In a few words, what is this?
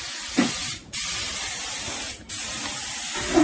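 spray gun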